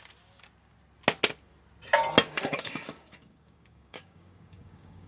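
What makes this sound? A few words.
impact wrench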